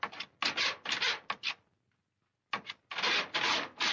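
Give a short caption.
Scratching at a door.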